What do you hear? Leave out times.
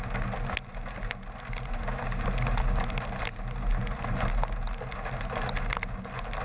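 Rain hitting a moving car's windshield and body: a dense crackle of drops over a steady low rumble of road and engine.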